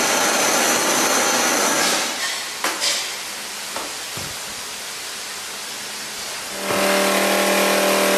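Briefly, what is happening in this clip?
A sequence of woodworking tool sounds: a handheld torch hissing over a wooden slab.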